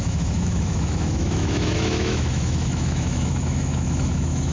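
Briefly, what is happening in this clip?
Formula Offroad buggy's engine running hard and loud under full throttle.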